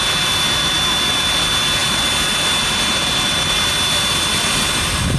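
Steam hissing steadily from the top of the boiler of the Jeddo Coal No. 85, a small 0-4-0T tank steam locomotive, as it stands and vents. It is a constant high hiss with a thin steady tone in it, and it cuts off near the end.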